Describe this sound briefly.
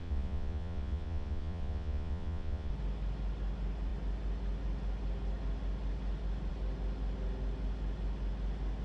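Heavy diesel idling with a steady low throb.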